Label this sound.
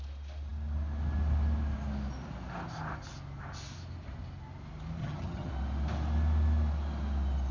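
garbage truck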